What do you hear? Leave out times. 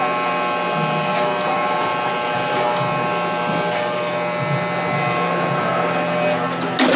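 Electric hair clippers buzzing steadily as they cut a boy's hair.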